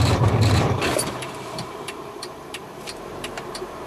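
Mercedes-Benz W212 E-Class coming to a stop at the end of a hard brake test, heard inside the cabin: the loud low road and drivetrain noise falls away about a second in. Then the indicator relay ticks, about three ticks a second.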